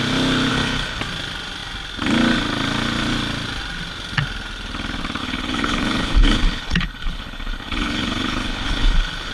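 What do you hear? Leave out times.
Husqvarna TE450 dirt bike's single-cylinder four-stroke engine revving up and down while being ridden, with a few sharp knocks from the bike along the way.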